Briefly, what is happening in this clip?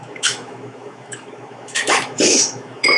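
Noodles being slurped off chopsticks in several short hissing pulls.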